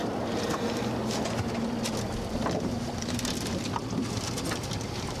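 Boat motor idling with a steady low hum under a constant wash of wind and water noise, with a few light knocks about one and a half to three and a half seconds in.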